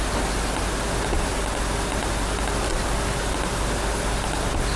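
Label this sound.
computer mouse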